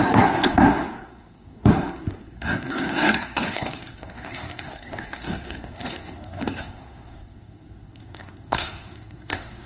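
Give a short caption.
Hands squishing and kneading sticky slime mixed with foam beads: irregular wet pops and crackling clicks.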